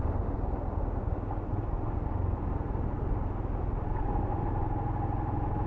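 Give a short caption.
Yamaha YBR 125G's single-cylinder four-stroke engine running as the motorcycle is ridden, heard through a helmet microphone along with a low wind rumble. The engine note holds mostly steady.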